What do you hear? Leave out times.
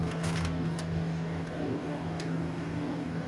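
A box fan running with a steady hum and rush of air, and now and then short crinkling rustles of peel-and-stick camo wallpaper being smoothed onto a wall.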